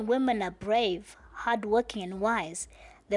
Makokoba, Bulawayo, Zimbabwe - Soneni celebrates her mother…
…and all the mothers raising children with disabilities. We recorded an interview and some of her poems with Soneni in her home. It’s about midday and a party was getting into full swing across the road…
Soneni Gwizi is a writer and poet, an award-winning activist for the rights of women and differently abled people, a broadcaster with ZBC and currently an UNWTO ambassador 2013.
27 October, ~14:00